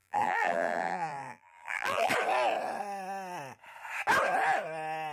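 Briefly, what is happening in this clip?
Staffordshire bull terrier 'talking'.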